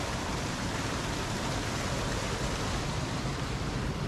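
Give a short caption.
Steady rush of a mountain creek flowing over granite boulders, with a deep rumble under it.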